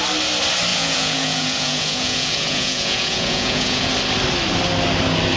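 Twin-turbocharged three-valve Ford V8 of a Fox-body Mustang drag car running flat out down the quarter mile. The engine note is loud and steady and steps down in pitch twice, about half a second in and again about four and a half seconds in.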